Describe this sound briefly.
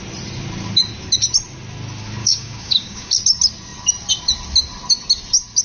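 Male copper-throated sunbird (kolibri ninja) singing in long, rapid runs of sharp, high chirps and twitters with only short pauses.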